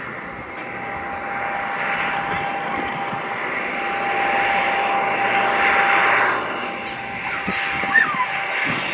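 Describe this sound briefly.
A Dornier 228's twin Garrett TPE331 turboprop engines on final approach, a steady whine over a broad rushing noise.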